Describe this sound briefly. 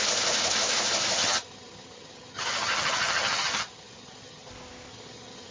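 Weber 40 IDTP accelerator pump cover being rubbed on abrasive paper over a flat plate.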